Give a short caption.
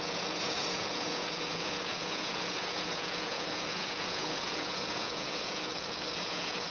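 Loud industrial factory din: dense mechanical clatter with a steady hum.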